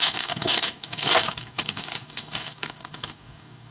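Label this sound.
card pack wrapper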